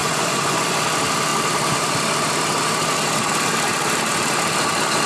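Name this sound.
car engine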